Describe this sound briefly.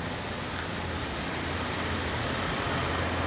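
A motor vehicle passing.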